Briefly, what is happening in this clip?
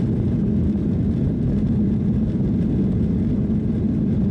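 Boeing 737 cabin noise: the jet engines and rushing air running steadily and loud, heard from a window seat inside the airliner.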